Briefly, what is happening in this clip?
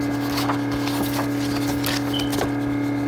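Paperback picture book being handled and its pages turned: scattered paper rustles and light taps.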